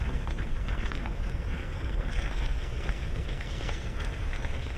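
A group of feral hogs feeding on shelled corn: a dense crackle of many small clicks from crunching and rooting, over a low rumble.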